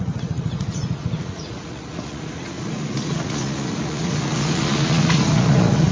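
A small engine running: a fast, even putter at first, then after a short dip about a second in, a steadier drone that grows louder toward the end.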